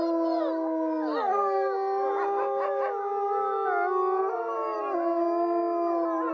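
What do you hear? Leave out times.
A pack of gray wolves howling in chorus: several overlapping howls at different pitches, each gliding slowly up and down, with no break.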